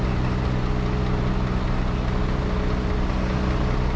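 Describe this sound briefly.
Scania S500 truck's 13-litre straight-six diesel engine running at low revs as the truck pulls slowly forward, a steady low hum.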